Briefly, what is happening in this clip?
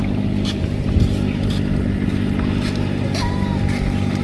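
A small engine running steadily at an even pitch, with a few faint clicks over it.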